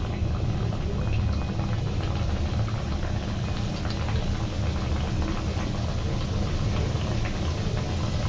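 Round moong dal dough discs deep-frying in hot oil in a kadai: a steady sizzle with fine crackling, over a low steady hum.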